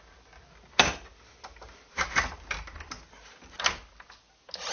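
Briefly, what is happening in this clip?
Plywood frame pieces knocking and bumping as they are pushed into place.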